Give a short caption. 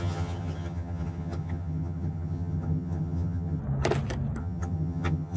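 Nylon fabric of a deflated inflatable yard decoration rustling and scraping in short stretches as it is handled and unfolded.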